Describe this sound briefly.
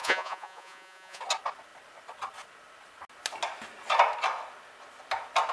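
Wrench working the brass fuel-line fitting on a mechanical fuel pump.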